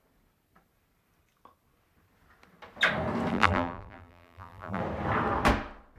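A sliding wardrobe door rolled along its track twice, each run a rattling rumble of about a second with a sharp knock as it hits the stop. A few faint clicks come before it.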